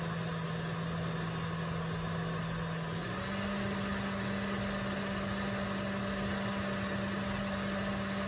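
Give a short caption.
KitchenAid stand mixer running on high with its whisk attachment beating heavy cream toward stiff peaks: a steady motor hum.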